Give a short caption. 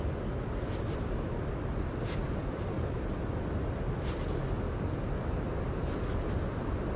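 Steady low outdoor rumble.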